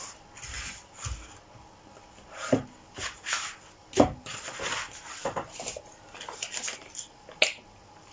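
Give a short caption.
Handling noises as thin lavash sheets and soft plastic sauce pouches are moved and squeezed on a table: irregular rustling and crinkling with scattered short taps and clicks.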